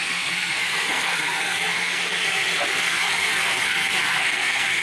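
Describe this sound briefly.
Vertical band saw running and cutting through a bark-edged wooden slab, a steady loud hissing whine.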